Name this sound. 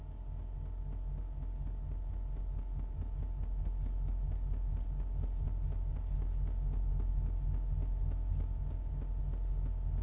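hum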